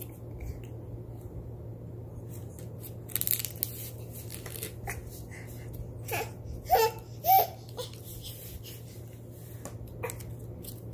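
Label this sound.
baby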